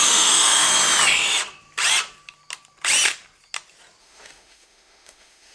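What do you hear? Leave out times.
An old cordless drill run in bursts while drilling into the rack: two short spin-ups.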